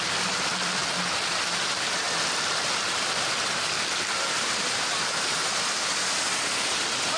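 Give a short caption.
Small waterfall and stream rushing and splashing over rocks.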